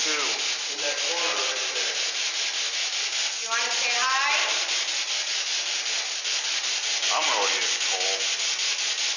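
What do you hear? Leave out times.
Spirit box sweeping through radio stations: a steady hiss of static, rapidly chopped by the sweep.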